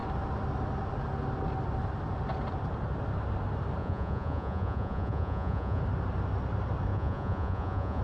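Steady engine drone and road noise inside a semi-truck cab at highway speed, as picked up by a dash-cam microphone. The sound turns duller just before the end.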